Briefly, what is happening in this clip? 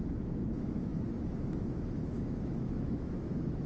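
Steady low rumble of a jet airliner's cabin noise in flight.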